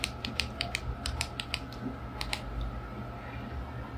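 Keypad buttons of a Baofeng DM-32UV handheld radio being pressed in quick succession to enter its unlock password: a rapid run of about a dozen faint clicks over the first two and a half seconds.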